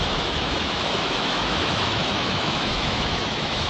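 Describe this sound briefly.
Atlantic surf breaking and washing over rocks below a clifftop, swelling and easing.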